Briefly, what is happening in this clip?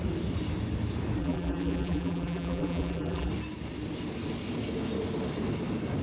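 Freight cars of a CSX mixed freight train rolling steadily past: a continuous rumble of steel wheels on rail, with thin, high wheel squeals coming and going.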